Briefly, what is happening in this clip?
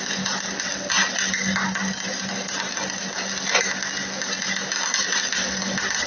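Hobart Handler 120 wire-feed welder running flux-core wire at its highest amperage setting: a continuous crackling arc over a steady hum, running without tripping the breaker. The machine is set up DCEP, the wrong polarity for flux-core wire, which the owner blames for the horrible beads.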